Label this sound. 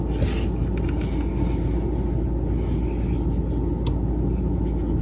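fur rubbing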